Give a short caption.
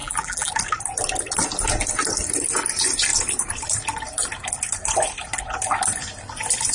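A thin stream of water pouring and splashing steadily into a small plastic tub, with a few soft low thumps now and then.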